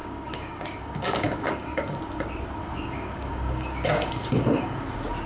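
Blue-handled wire-cutting pliers clicking and snipping as they cut and work electrical wire, with two louder knocks on the table near the end.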